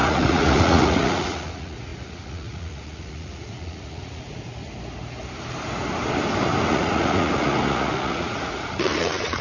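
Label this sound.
ocean waves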